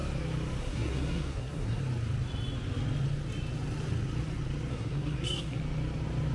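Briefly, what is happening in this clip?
Motorcycle engine running steadily beneath the rider, its low hum rising and falling as it rides and slows through stop-and-go city traffic, with the noise of surrounding cars and scooters.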